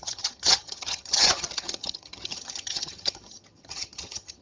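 A trading-card pack's foil wrapper being torn open and crinkled by hand: a dense run of crinkling and tearing, loudest about a second in, easing off towards the end as the cards are handled.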